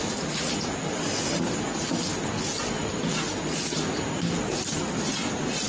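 Fingers mixing rice with fish curry on a steel plate: soft squishing of the wet rice and irregular light clicks of fingertips against the metal, roughly one or two a second.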